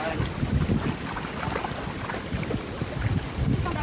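Shallow stream water sloshing and splashing as people wade through it and grope in it with their hands, with wind buffeting the microphone.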